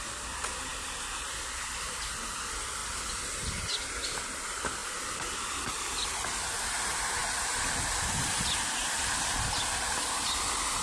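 Water of a small rock cascade running and splashing, a steady hiss that grows slightly louder. A few short clicks come around the middle.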